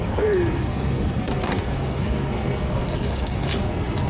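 A few small sharp clicks and taps, with a quick cluster of them near the end, from a small plastic glue bottle being handled and its nozzle tip cut open.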